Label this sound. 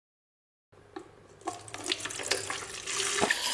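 liquid pouring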